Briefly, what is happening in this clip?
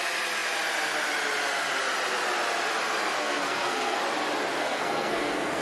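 The 2018 Honda Civic Type R's turbocharged 2.0-litre four-cylinder, breathing through an aftermarket PRL downpipe and front pipe, is run hard on a chassis dyno during a power pull, its note rising and falling several times.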